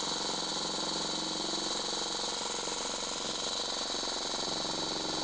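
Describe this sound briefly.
Cordless drill turning a 3D-printed piston vacuum pump.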